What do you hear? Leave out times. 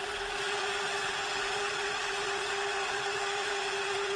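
Two-spindle CNC wood lathe running, its knives cutting the spinning wooden blanks: a steady motor whine over a constant rush of cutting noise.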